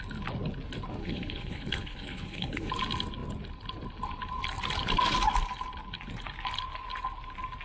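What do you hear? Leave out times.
Running water of a small creek trickling and gurgling steadily.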